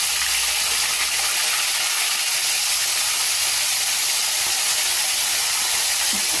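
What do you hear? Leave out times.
Whole salted round scad (galunggong) deep-frying in hot oil: a loud, steady sizzle with fine crackling.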